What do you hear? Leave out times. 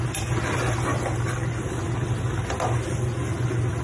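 A metal ladle stirring chicken adobo in a frying pan, its edge knocking against the pan in a few sharp clicks, over a steady low hum.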